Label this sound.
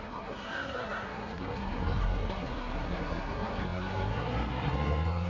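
truck engine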